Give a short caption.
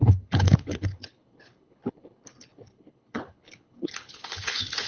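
A foil trading-card pack being handled and torn open.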